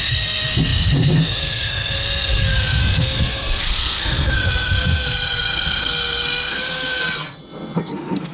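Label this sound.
electric fishing reel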